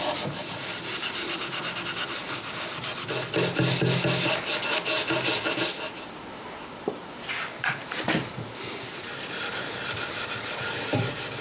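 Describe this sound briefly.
Steel wool rubbing wax polish into a finished wooden table, a faint steady scratchy scrubbing.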